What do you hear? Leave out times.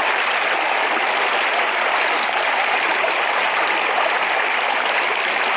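Shallow stream running fast over rocks: a steady, unchanging rush and splash of water.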